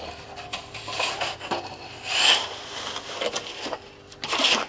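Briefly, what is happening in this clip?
Hand tools at work: irregular scraping and rubbing with scattered sharp knocks.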